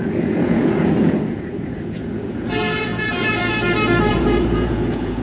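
A vehicle horn sounds one steady, unbroken tone for about three seconds, starting about two and a half seconds in, with a low rumble under its second half, over steady low background noise.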